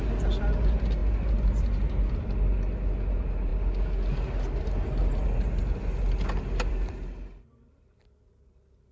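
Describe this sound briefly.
A car driving on a sandy, unpaved desert track: steady engine and tyre noise with a heavy deep rumble.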